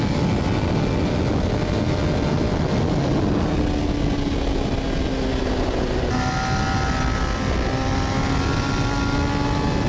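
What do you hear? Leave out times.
1993 Honda CBR900RR's inline-four engine running at highway cruising speed, with wind rushing past.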